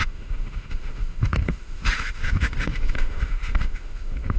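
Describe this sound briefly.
Mountain bike riding fast over a rough grassy trail: wind rumbling on the handlebar camera's microphone, with the bike rattling and clattering over bumps in sharp clusters of knocks.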